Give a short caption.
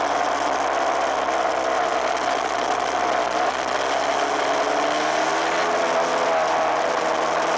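Suzuki RMX250S 250cc single-cylinder two-stroke dirt bike engine running while under way.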